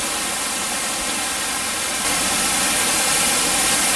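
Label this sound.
stream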